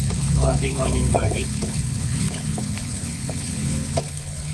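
Minced onion and garlic sizzling in oil in a nonstick frying pan, sautéing toward translucent while a spatula stirs and scrapes them across the pan, with a sharp tap about four seconds in.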